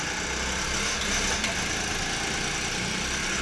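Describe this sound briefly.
Go-kart engine running at racing speed, its revs rising and falling through the corners, heard from the driver's seat.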